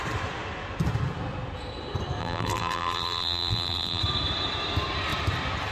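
Volleyball hits and bounces on an indoor court, a sharp hit about a second in and fainter thuds later, with the sound getting louder and busier from about halfway, in an echoing sports hall.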